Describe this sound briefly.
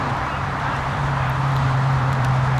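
A steady low hum, like an engine running, over outdoor background noise.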